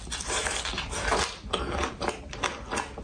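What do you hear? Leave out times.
Chewing and crunching of fried quail in the mouth: a rapid, uneven run of crackles and wet mouth clicks.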